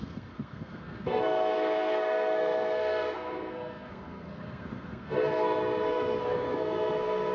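Passenger train's multi-chime air horn sounding two long blasts, then a short one starting near the end, in the long-long-short pattern of a grade-crossing signal. Under the horn the passenger cars rumble steadily over the rails.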